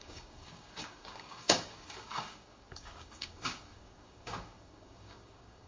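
A wall rocker switch clicks sharply just before one and a half seconds in. Several softer clicks and knocks are spread through the rest of the few seconds.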